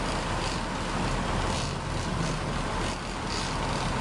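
A sport-fishing boat under way while trolling: a steady low engine drone mixed with the rush of wind and water.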